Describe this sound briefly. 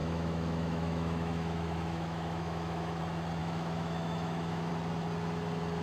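Single-engine light aircraft's piston engine and propeller droning steadily, heard from inside the cabin.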